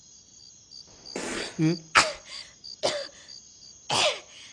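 A person coughing and gasping in four short, rough bursts, the first and longest about one and a half seconds in, over a faint steady chirping of crickets.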